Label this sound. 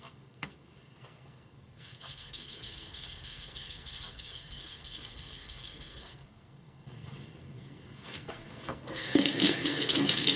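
knife sharpening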